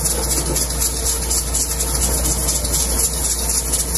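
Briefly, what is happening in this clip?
Fan-assisted wood-burning stove running with its fire lit: a steady hum from the blower with a few light clicks.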